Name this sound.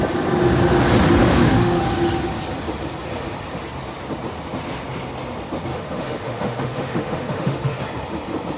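freight train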